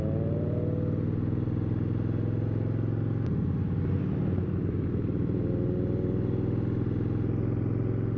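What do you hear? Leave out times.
Harley-Davidson V-twin motorcycle engine heard from the rider's seat, pulling away under throttle.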